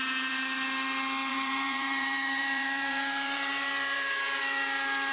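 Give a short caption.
Radio-controlled MD500 scale model helicopter flying close overhead: a steady, loud whine from its drivetrain and rotors, the pitch holding level while the tone sweeps and shifts slowly as the model moves about.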